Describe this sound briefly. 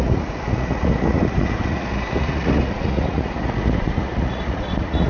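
Steady roar of surf and road traffic, with wind buffeting the microphone. Vehicle horns toot over it.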